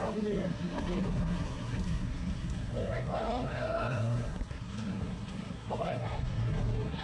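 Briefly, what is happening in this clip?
Pickup truck engine running under load as it crawls up a steep dirt gully.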